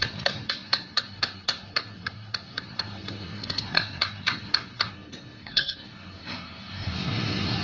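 Hammer tapping rapidly on the aluminium alternator (stator) cover of a Yamaha R15 engine to knock it loose from the crankcase: two runs of sharp metallic taps, about four a second, then a single louder metal clank.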